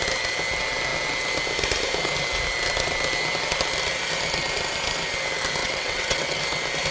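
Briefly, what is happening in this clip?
A few soft knocks.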